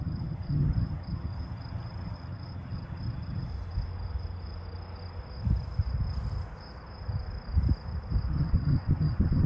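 Crickets trilling steadily in the night, a thin continuous high-pitched tone, over uneven low rumbling thumps on the phone's microphone that grow stronger near the end.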